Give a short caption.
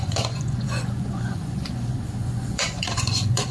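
Metal spoon clinking and scraping against plastic bowls and a pot while yogurt and tempering are spooned over dahi bara: a scattering of short sharp clicks.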